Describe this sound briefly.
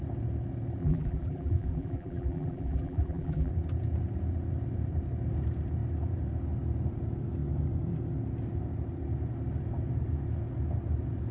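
Steady low rumble of road and engine noise heard inside a moving car's cabin, with a constant hum over it.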